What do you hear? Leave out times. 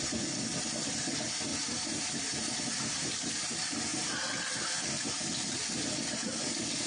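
Kitchen faucet running steadily, the water pouring over a person's head and hair and splashing into a stainless steel sink as shampoo is rinsed out.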